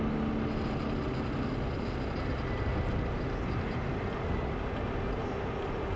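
Steady rushing wind and road noise from a moving vehicle, with a low hum underneath. The rushing drops off sharply near the end.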